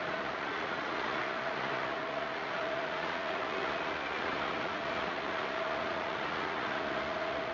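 Steady rushing noise at an even level, with a faint steady tone running through it that stops near the end.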